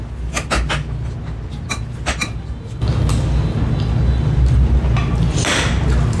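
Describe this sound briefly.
Metal spoons and forks clinking and scraping against ceramic plates and bowls during a meal, a scatter of sharp clinks at irregular intervals. A steady low hum lies underneath throughout.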